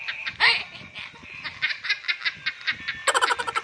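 A young boy laughing hard in short repeated bursts, breaking into a rapid run of laughs near the end.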